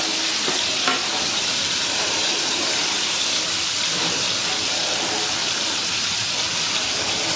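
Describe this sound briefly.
Horse mackerel frying in hot oil in a wok.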